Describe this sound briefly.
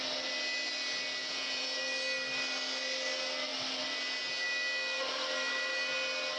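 CNC router spindle running steadily with a whine, its bit cutting into wood as it carves a relief.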